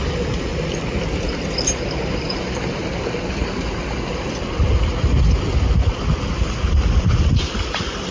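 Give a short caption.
Wind buffeting the microphone outdoors.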